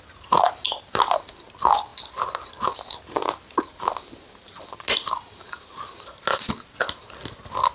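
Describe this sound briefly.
Close-up crunching and chewing: someone biting pieces off a hard, brittle white-coated food and chewing them.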